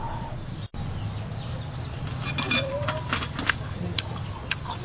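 Scattered sharp clicks and clinks of plates and a metal tray during eating, bunched together about two and a half to three and a half seconds in, the loudest among them. Birds chirp faintly in the background.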